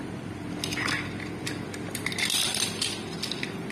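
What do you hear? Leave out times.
Hard plastic toys being handled: scattered clicks and clacks as a toy excavator arm and small toy train figures are gripped and knocked together.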